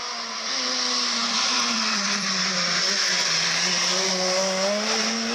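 Peugeot 206 rally car coming in and rounding a hairpin: its engine note sinks as it slows for the bend, then climbs again as it powers out. A rush of noise grows with it and is loudest about three seconds in.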